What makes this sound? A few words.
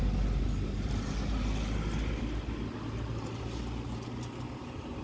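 vehicle engine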